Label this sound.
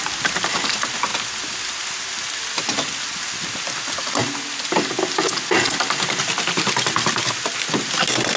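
ambience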